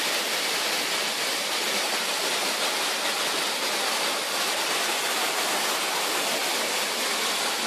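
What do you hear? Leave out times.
Waterfall rushing steadily as water cascades over rock into a pool.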